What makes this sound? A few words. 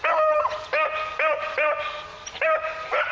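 beagle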